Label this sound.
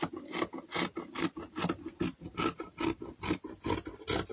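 scissors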